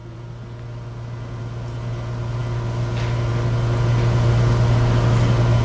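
Steady electrical hum with hiss, swelling gradually louder through the pause.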